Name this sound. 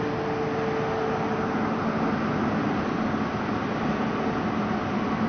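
subway train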